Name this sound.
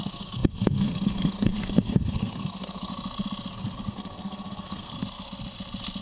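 motorcycle engine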